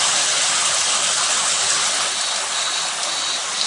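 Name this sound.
stream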